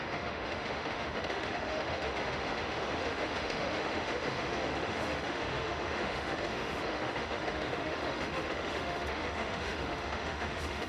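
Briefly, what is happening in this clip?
R188 subway trains running along a steel elevated structure.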